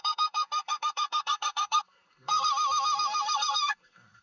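Specklebelly (greater white-fronted goose) calling, loud and close: a fast run of short yelps, about ten a second, then after a short gap a rolling trill, and another run starting near the end.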